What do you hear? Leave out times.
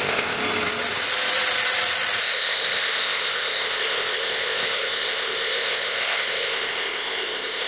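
Heavy handheld electric drill boring through a steel truck chassis rail, its motor whining steadily under load as the twist bit cuts into the metal.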